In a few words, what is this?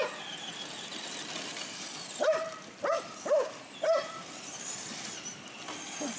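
dog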